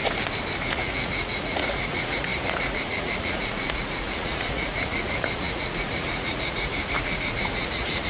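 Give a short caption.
Steady chorus of chirring insects.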